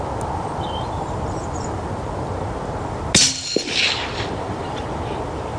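A single shot from a moderated CZ455 rifle in .17 HMR, a sharp loud crack about three seconds in. A second, fainter crack follows less than half a second later, the bullet striking the rabbit at about 106 yards.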